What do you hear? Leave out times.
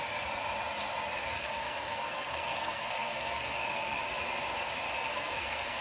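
Model train running on a layout.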